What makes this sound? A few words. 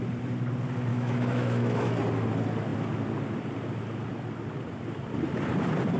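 waves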